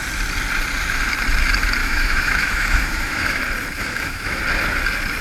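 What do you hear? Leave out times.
Steady rushing and rumble of skis gliding over a groomed snow run, mixed with wind across the camera's microphone.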